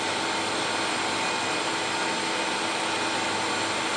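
Grinding spindle running steadily with a constant whine, its abrasive wheel face-grinding the oiled face of an automatic-transmission bell housing.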